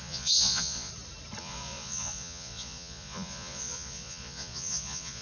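A single brief, high-pitched animal squeal about half a second in, the loudest thing here, over a faint steady outdoor background.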